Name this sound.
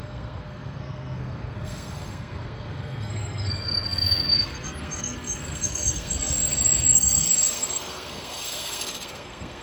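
fire engine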